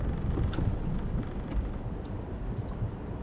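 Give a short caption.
Wind rumbling on the microphone over a boat on choppy water, with a few sharp knocks.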